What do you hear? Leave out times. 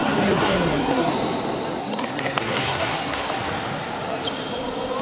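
A basketball bouncing on a gym floor during play, with players and spectators calling out over it, echoing in a large sports hall.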